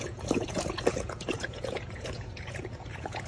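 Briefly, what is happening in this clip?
Golden retrievers lapping water from stainless steel bowls: quick, irregular wet laps and splashes.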